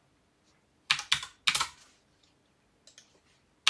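Keys tapped on a computer keyboard in two short clusters, about a second in and near the end, as dimension values are typed in.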